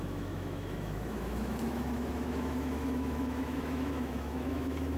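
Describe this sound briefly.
Kioti RX7320 tractor's diesel engine running while pulling a homemade chisel plow through the ground.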